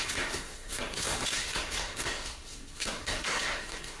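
A tarot deck being shuffled by hand: a fast, uneven run of soft papery card flicks.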